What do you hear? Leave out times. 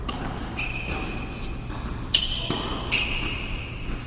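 Tennis ball bouncing and being struck on an indoor hard court, a few sharp knocks.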